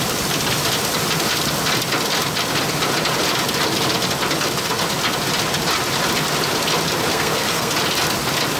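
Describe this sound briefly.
Heavy wind-driven rain and strong wind in a severe thunderstorm, winds estimated at around 70 mph.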